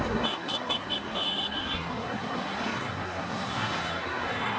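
Steady road traffic noise, with a tractor's diesel engine running close by that drops away about half a second in. Just after, a vehicle horn gives a quick string of short, high-pitched toots.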